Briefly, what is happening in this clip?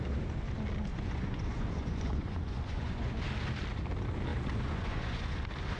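Wind buffeting the camera microphone: a loud, steady rumble and rush with no break.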